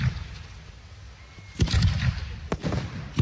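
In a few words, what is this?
fireworks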